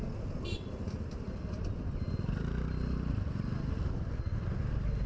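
Motorcycle engine running on the move, with wind noise rushing over the microphone.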